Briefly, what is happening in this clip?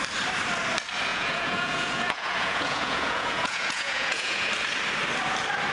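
Ice hockey play: skates scraping on the ice and several sharp clacks of sticks and puck, over a steady hiss.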